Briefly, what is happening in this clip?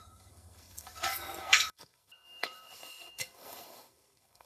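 Steel square tubing knocking against a steel pipe as it is fitted into a slot cut in the pipe: a series of sharp metal clanks with a short ring.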